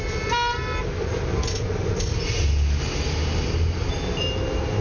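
Old DL3000 tram running along street track with a steady low rumble, and a short horn toot about half a second in.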